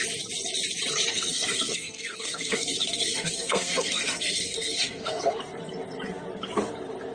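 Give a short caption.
Water running from a kitchen tap into the sink.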